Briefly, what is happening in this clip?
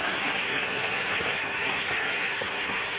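Passenger coaches of a Pakistan Railways express train passing close at speed, their wheels rumbling steadily on the track.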